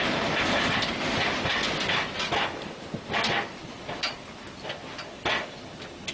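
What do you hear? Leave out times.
A loose piece of house siding flapping and banging in storm wind.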